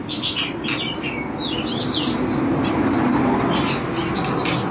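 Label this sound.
white-rumped shama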